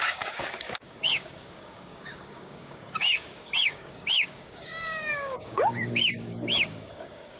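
Duckling peeping: short, high, arched chirps, six in all at irregular intervals, with one longer falling call about four and a half seconds in.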